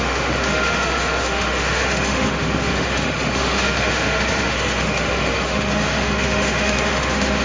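Steady engine hum and road noise heard from inside the cab of a vehicle as it drives along.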